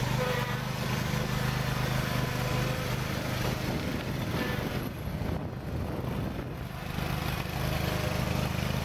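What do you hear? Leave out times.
Kubota T1760 lawn tractor's 18 hp liquid-cooled Kawasaki V-twin engine running steadily.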